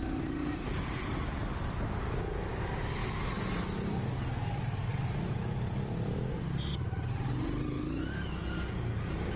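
Motorcycle engine running steadily while riding in traffic, with wind rushing over the microphone.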